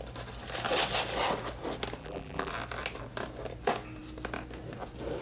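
Cardboard cereal box being pried open at its glued top flap: scratchy tearing and scraping of the paperboard, with scattered small ticks and one sharp click about three and a half seconds in.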